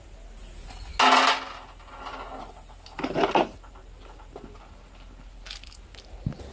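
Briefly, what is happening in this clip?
Clatter and clicks of parts being handled while an old motorcycle is taken apart.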